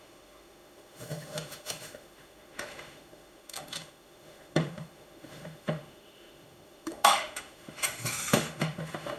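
Metal ladle and spoon knocking and scraping against a stainless steel pot of melon cubes, in irregular clinks, the loudest about seven seconds in.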